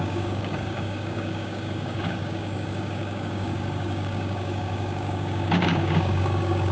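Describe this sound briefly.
JCB 3DX backhoe loader's diesel engine running under load while the backhoe works through brush, with scattered sharp cracks and knocks.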